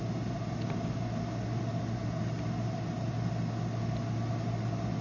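A steady low hum with a faint higher tone over it, unchanging throughout, and a faint click about a second in.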